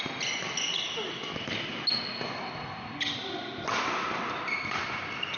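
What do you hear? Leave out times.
Badminton doubles rally: repeated sharp racket-on-shuttlecock hits at an irregular pace, with court-shoe squeaks on the floor and voices in the hall.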